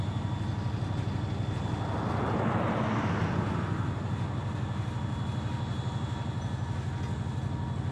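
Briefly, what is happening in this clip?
Freight train's cars creeping slowly past on the rails: a steady low rumble of rolling wheels.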